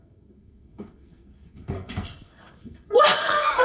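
A few faint, short knocks, then a person bursts out laughing about three seconds in.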